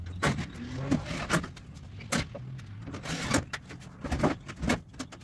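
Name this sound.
power drill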